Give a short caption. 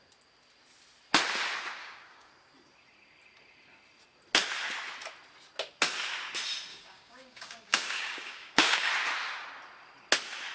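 Several .22 LR smallbore rifles firing one shot at a time along the line: about nine or ten sharp cracks at irregular intervals, each trailing off in a short echo under the firing-line roof.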